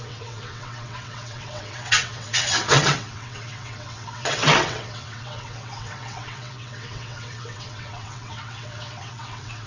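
Aquarium water running through the filter, with a steady low hum throughout. A few short, sharp noises come about one and a half to four and a half seconds in.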